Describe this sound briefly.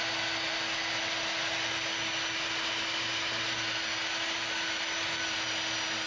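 Vertical metal-cutting band saw running steadily as its blade cuts through the handle of a pneumatic air hammer.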